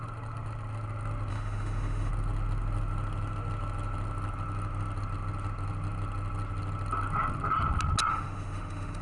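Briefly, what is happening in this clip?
Modified pulling tractor's engine idling steadily at the line with a constant high whine.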